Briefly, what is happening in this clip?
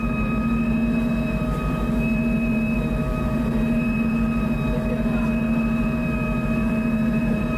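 Ship's deck machinery running steadily.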